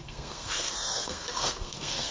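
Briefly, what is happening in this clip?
Rustling and brushing of a sleeve and arm against the wooden nest-box opening and pine shavings while reaching for eggs.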